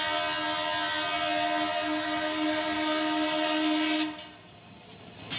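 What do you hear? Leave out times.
WDP-4B diesel locomotive's horn sounding.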